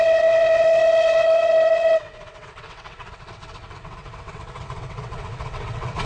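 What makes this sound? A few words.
steam locomotive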